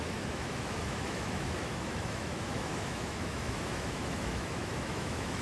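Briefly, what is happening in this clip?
A river in flash flood, its muddy, debris-laden water rushing and churning past in a steady, loud, unbroken rush.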